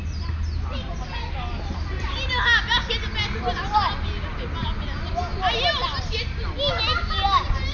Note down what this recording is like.
Birdsong, in the Park, The weather is very hot, Children and the elderly, Binaural recordings